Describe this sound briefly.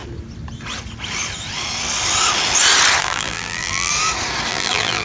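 Electric Traxxas RC cars driving fast past on asphalt.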